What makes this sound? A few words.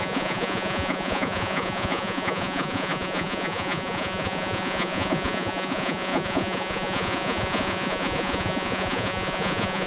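hammer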